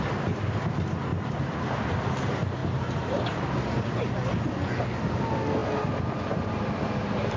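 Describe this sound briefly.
A vehicle engine running with a steady low drone, heard from the passenger trailer riding close behind it, with wind on the microphone. Faint voices come and go among the passengers.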